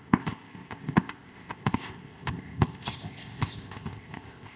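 Basketball dribbled on a court: uneven bounces, a loud one about every second with softer knocks between, mixed with players' footfalls.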